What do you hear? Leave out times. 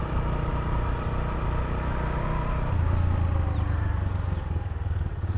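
Yamaha 125 motorcycle engine running steadily while riding.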